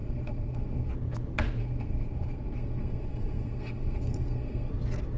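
Felt-tip pen writing on paper, faint light scratching strokes, with one sharp tap about one and a half seconds in. A steady low hum runs underneath.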